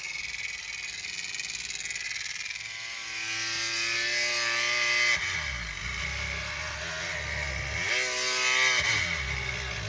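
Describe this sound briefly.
Small electric motor of a miniature carpet-cleaning machine running as it is pushed back and forth over a soapy rug, its whine repeatedly rising and falling in pitch as the load changes.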